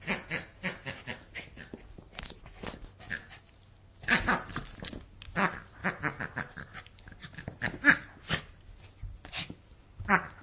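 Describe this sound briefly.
Maltese-poodle mix dog nosing and mouthing a pink rubber pig toy.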